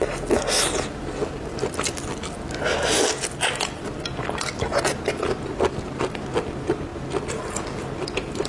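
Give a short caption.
Close-up sound of prawn shells crackling and crunching as prawns are pulled apart and peeled by hand, mixed with biting and chewing.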